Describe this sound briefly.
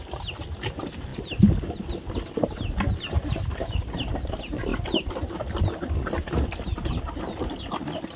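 Chickens clucking and chicks peeping in a steady run of short, high chirps, over the sound of a group of pigs eating at a trough.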